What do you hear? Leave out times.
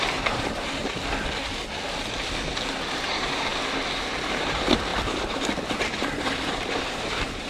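Wind rushing over the microphone of a camera on a moving mountain bike, with the tyres rolling over gravel and rock on a dirt trail.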